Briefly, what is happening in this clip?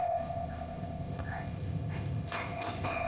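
A dog scuffling and pawing at a mattress: a few short scratchy scuffs and a sharp click.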